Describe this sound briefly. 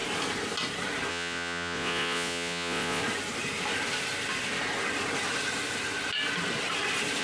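Mutton pieces frying and sizzling in hot oil in a large aluminium pot, stirred with a wooden spoon, with a few sharp knocks of the spoon against the pot.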